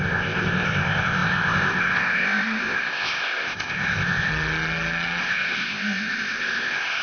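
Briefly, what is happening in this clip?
BMW F82 M4's twin-turbo straight-six heard through an Fi Exhaust catless pipe and valvetronic catback with quad tips, accelerating hard: the exhaust note climbs, drops at each upshift and climbs again.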